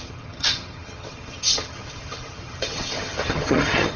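A sharp click a little after the start and a short scraping noise about a second later, then faint rustling, over a steady low electrical hum.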